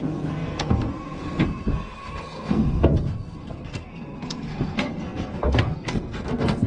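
Boat engine running with a low rumble under a string of sharp knocks and clatter on the deck, coming thicker and faster near the end, with indistinct voices.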